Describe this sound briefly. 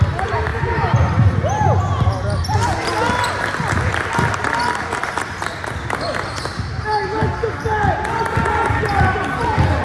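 A basketball bouncing on a hardwood gym floor during play, with indistinct voices of players and spectators calling out throughout. A few short high squeaks of sneakers on the floor.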